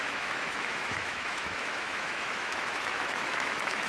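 Arena audience applauding steadily, with single claps standing out near the end.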